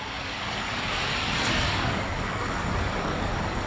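Die-cast toy cars rolling at speed down a long plastic orange drag track: a rushing rumble that builds over the first couple of seconds and then holds steady.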